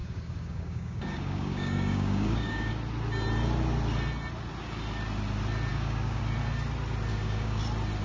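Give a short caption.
Diesel engines of heavy earthmoving machinery running steadily.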